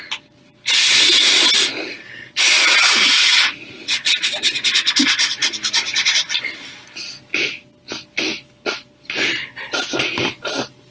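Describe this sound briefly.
Noses being blown into paper tissues.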